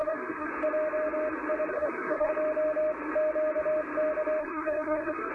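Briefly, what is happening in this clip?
Morse code (CW) received on an ICOM IC-746 HF transceiver: a keyed Morse tone steadily sending over band hiss.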